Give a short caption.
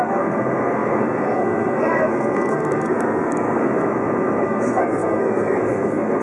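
Steady cabin noise of an airliner in flight, an even roar of engines and rushing air, heard from inside the passenger cabin as the plane comes down low over the city on approach.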